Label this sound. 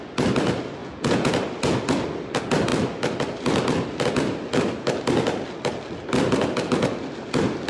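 fireworks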